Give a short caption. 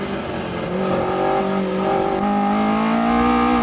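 Ginetta G16 sports racer's engine, heard from the open cockpit, pulling hard at full throttle and climbing in pitch through the gears, with about four quick upshifts.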